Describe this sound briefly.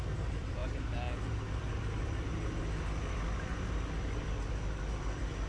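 A steady low rumble throughout, with people's voices talking at times.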